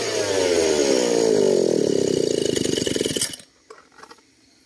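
Brush cutter's small petrol engine running down as the throttle is let off, its pitch falling steadily until it stalls about three and a half seconds in. It cannot hold an idle: the carburettor's broken throttle-stop bracket lets the throttle close too far and the engine dies.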